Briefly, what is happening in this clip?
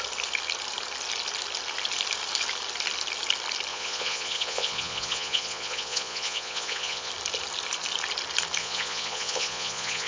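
Meatballs sizzling and crackling as they shallow-fry in sunflower oil in a pan.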